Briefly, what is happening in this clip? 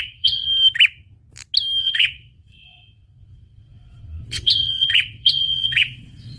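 Caged tailorbird singing.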